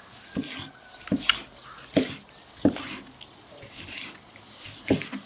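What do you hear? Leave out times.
Chef's knife chopping raw liver on a wooden cutting board.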